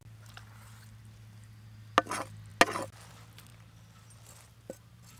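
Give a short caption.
Steel cleaver scraping scales off a fish on a wooden chopping block.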